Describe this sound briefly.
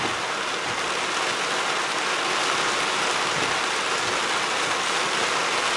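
Heavy downpour falling on a truck's roof and windshield, heard from inside the cab as a steady rush.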